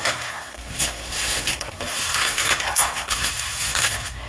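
Metal grill tongs and a spatula clicking and clattering against aluminium foil trays as the trays of vegetables are lifted and set down on a wooden board: a string of short, sharp clicks, several close together in the middle.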